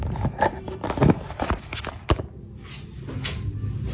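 Handling knocks and clicks as a phone camera is set down and propped among plastic and glass bottles on a bathroom counter: several sharp taps and bumps in the first couple of seconds, then quieter rustling.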